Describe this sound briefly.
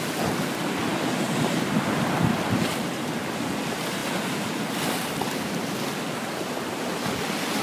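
Rough sea waves breaking and splashing against a concrete seawall, with a steady wash of surf and several sharper surges.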